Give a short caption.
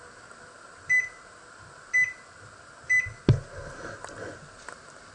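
Panasonic combination microwave oven.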